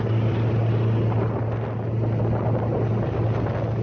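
Small motorboat's engine running steadily at cruising speed, a constant low hum, with wind buffeting the microphone.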